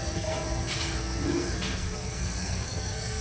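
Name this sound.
hair clipper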